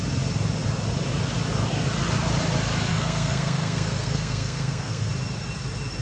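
Low, steady drone of a distant engine, slowly fading away.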